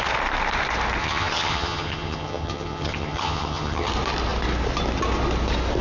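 Badminton play: a few sharp cracks of rackets striking the shuttlecock, spaced a second or more apart, over the steady low hum and murmur of an indoor hall.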